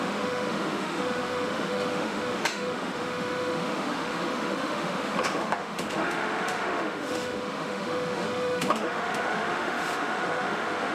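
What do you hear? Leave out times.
Metal lathe running with a steady hum while a tool is fed in from the tailstock handwheel, with a few sharp metallic clinks.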